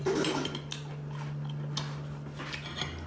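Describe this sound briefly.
A metal fork and spoon clinking and scraping against a ceramic dinner plate while food is picked up and eaten, in scattered strokes.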